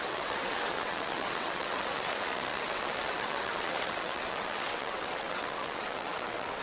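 Ocean surf washing onto a sandy beach: a steady, even wash of waves.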